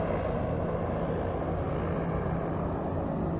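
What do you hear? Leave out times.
Engine drone of a skydiving jump plane overhead, a steady low hum that holds throughout.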